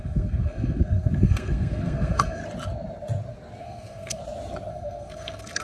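Water dripping and sloshing as wet die-cast toy cars are handled and lifted out of the water, with a few small clicks.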